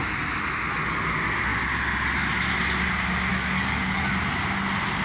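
Road traffic passing close by: a car and then a large truck drive past, giving a steady rush of tyre and engine noise, with a low engine hum through the middle as the truck goes by.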